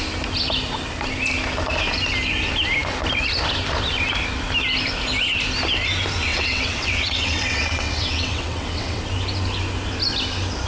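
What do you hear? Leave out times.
Songbirds chirping and singing continuously, several at once with overlapping quick chirps and trills, over a low steady hum.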